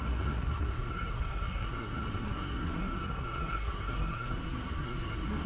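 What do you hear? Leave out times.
Brushless motor and 8x6 propeller of a Mini Talon FPV plane in cruise, heard through the onboard camera microphone.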